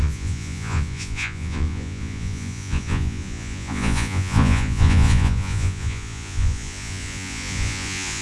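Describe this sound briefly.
Dennis Elite 6 refuse truck idling while its Terberg bin lift raises and tips plastic wheelie bins.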